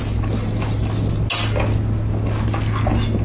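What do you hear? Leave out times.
Close-up eating sounds: wet chewing and mouth clicks of a person eating rice by hand, with fingers squelching food in a steel plate. Small clicks run throughout.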